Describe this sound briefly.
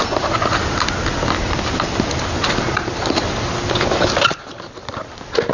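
Small cardboard box being handled and opened.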